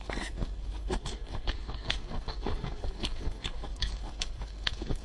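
Close-miked eating sounds of marinated raw prawns: wet sucking, chewing and shell clicks, several sharp irregular clicks a second over a steady low hum.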